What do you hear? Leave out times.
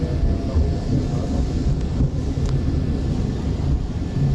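Steady low rumble of a 5th-generation Peak Tram tramcar running downhill on the funicular, heard from inside the car.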